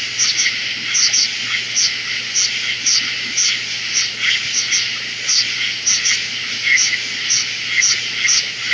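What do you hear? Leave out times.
Night chorus of katydids, crickets and frogs blended into one dense, high-pitched shrill.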